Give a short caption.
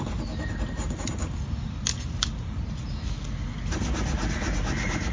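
Fingers rubbing the back of tracing paper laid on a rubber eraser-stamp block, burnishing a pencil drawing onto the rubber: a continuous scratchy rubbing.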